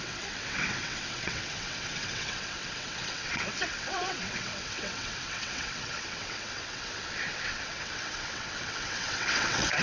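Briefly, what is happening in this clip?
Water rushing and sloshing along a log flume channel around a drifting log boat, a steady wash of flowing water.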